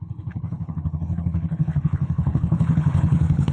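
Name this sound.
motorcycle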